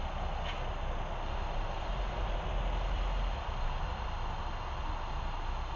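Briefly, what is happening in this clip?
Steady background rumble and hiss, heaviest at the low end.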